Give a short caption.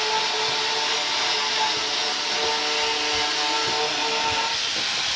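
Electric angle grinder with an orange polishing pad running steadily against a stainless steel plate, a high motor whine over a loud hiss.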